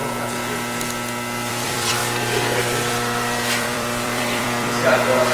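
Steady electrical hum made of several fixed tones, with faint voices about five seconds in.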